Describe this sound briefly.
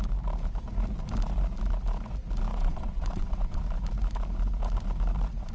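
Steady low rumble of wind buffeting the microphone of a bike-mounted camera in motion, over the noise of tyres rolling and rattling on a gravel trail.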